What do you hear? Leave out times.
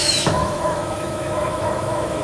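Plastic pipe belling machine running with a steady mechanical hum.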